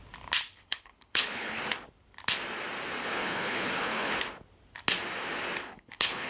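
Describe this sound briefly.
SOTO Pocket Torch, freshly fuelled with a new disposable lighter, being fired: sharp ignition clicks.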